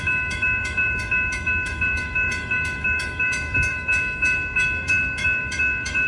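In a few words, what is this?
crossing bell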